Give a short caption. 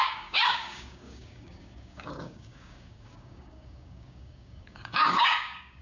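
German shorthaired pointer puppy barking in short, high yaps.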